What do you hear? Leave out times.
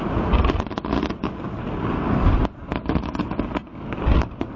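Aerial fireworks display: a run of deep booms from bursting shells, with dense crackling and popping between them.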